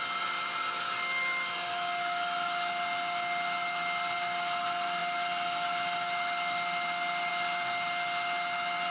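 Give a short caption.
Atlas Copco ZR 250 two-stage oil-free rotary screw air compressor running steadily: a loud, even hiss with several steady whining tones.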